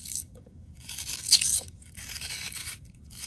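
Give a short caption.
Knife scraping out the inside of a raw peeled potato to hollow it for stuffing.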